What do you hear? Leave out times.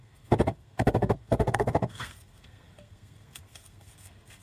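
Rapid chopping with a Chinese cleaver on a thick wooden chopping block.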